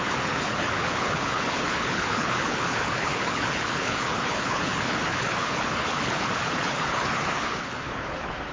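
Heavy downpour: a steady, dense hiss of rain, easing slightly near the end.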